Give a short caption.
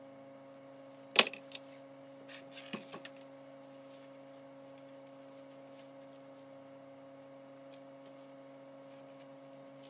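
Scattered sharp clicks and knocks as a steel starter field housing and small parts are handled on a wooden workbench.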